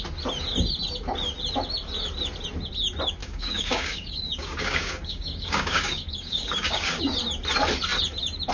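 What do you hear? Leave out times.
Chickens clucking, with many short, high chirps repeating throughout and scattered knocks and clatters.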